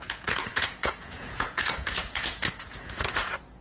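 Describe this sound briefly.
Hand-shuffled deck of oracle or tarot cards.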